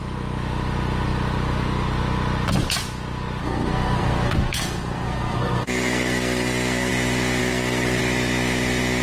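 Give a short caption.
Pneumatic nail gun firing nails into poplar bark siding panels: about ten sharp shots in two groups, some in quick pairs, over a steady machine hum.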